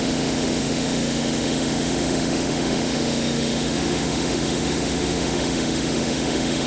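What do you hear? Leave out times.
Portable bandsaw sawmill, a Norwood, with its gas engine running under load as the blade saws lengthwise through a log.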